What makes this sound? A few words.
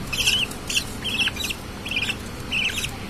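budgie chick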